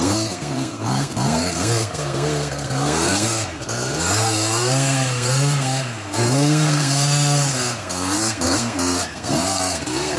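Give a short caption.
Small Rusi trail motorcycle engine revving hard in repeated surges.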